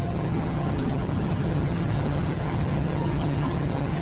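Steady low hum of room air conditioning, with a few faint crunches about a second in as a pumpkin-seed cracker is bitten and chewed.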